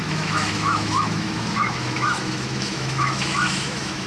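Steady low hum of a vehicle engine or traffic, with short high chirps scattered over it, about seven in four seconds.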